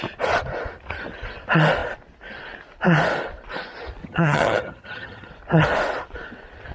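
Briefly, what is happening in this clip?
A man breathing hard and loud as he hurries on foot.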